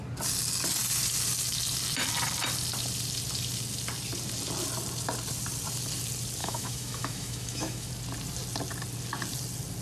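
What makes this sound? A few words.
frying butter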